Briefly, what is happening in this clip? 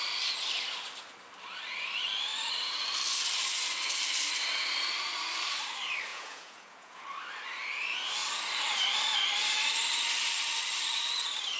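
Electric motor and drivetrain of a radio-controlled car whining through about five runs.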